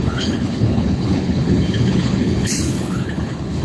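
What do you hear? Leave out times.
Cars of a mixed freight train (lumber flatcars, tank cars and boxcars) rolling past: a steady rumble of steel wheels on the rails, with several brief high-pitched wheel squeals.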